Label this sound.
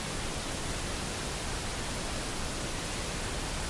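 waterfall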